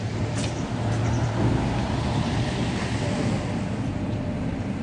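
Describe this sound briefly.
Street ambience.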